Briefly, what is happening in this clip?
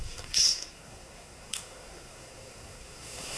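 Parchment paper crinkling and cookies being handled, with sharp clicks.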